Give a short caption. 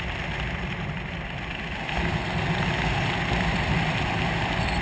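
Wind buffeting the camera's microphone during a descent under a round parachute.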